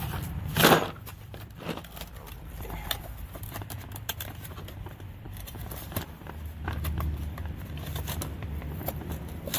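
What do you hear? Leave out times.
Cardboard box and plastic tool case being handled and pulled apart, with scraping, crackling and scattered knocks.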